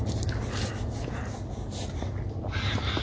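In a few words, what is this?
footsteps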